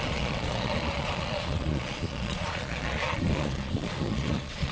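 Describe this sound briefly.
Scott Genius 950 mountain bike descending a dry dirt singletrack: continuous wind rush over an action-camera microphone mixed with tyre noise on dirt and the bike rattling over the bumps.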